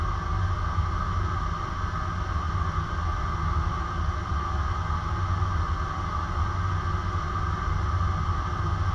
Utena, Lithuania, support wires at a dam
contact mics on support wires of the frozen dam